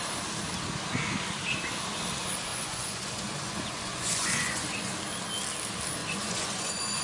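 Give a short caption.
Outdoor background.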